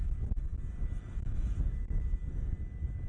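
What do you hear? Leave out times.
Electric scale model helicopter (Vario Dauphine AS 365) flying low.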